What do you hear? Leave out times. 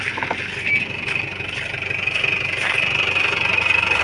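Mahindra Bolero pickup's diesel engine running as it drives slowly past over gravel.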